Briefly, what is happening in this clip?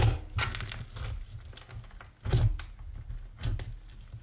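Hands squeezing, kneading and pressing pearl slime, giving a run of sharp, sticky clicks and pops.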